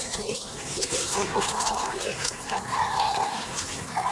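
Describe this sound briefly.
Wild animal calls.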